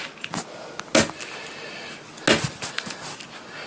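Tech Deck fingerboard clacking: two sharp clacks a little over a second apart, with a few lighter ticks around them.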